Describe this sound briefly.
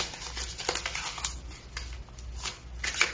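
Tarot cards being shuffled and handled by hand.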